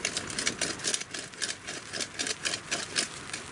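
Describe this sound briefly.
Bare hands rubbed together briskly.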